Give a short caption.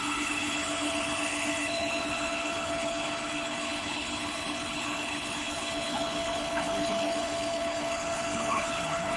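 Induction tube heat-treatment machine running: a steady mechanical hum and hiss with several steady whining tones.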